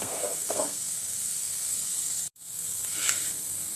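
Cumin seeds sizzling in hot oil in a kadhai: a steady soft hiss while the jeera tempers. The sound cuts out for a moment a little past halfway.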